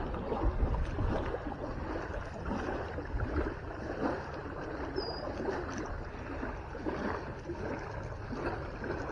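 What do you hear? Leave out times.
Small lake waves lapping and splashing irregularly against a gravel shore, over a steady low rumble of wind on the microphone.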